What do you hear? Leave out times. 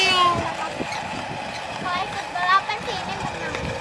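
Children's high-pitched voices calling out in short bursts, with a steady whine running underneath.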